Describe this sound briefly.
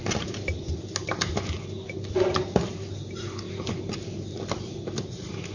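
Clear green slime being stretched, folded and squeezed by hand, giving irregular sticky clicks and pops.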